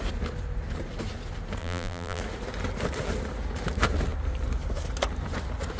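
Spiral notebooks with plastic covers rustling and clacking as they are handled and stacked into a fabric shopping bag, with a few sharper clacks in the second half, over a steady low rumble.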